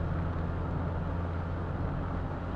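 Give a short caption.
Roadster driving along a wet road at steady speed: a low, steady engine drone under a constant wash of tyre and road noise.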